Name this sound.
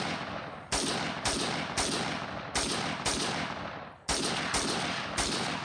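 rifle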